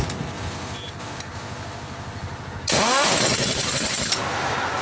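Pneumatic impact wrench working a truck's wheel nut: a loud burst about two and a half seconds in, its pitch rising as the air motor spins up, lasting about a second and a half, with the tail of an earlier burst fading at the start.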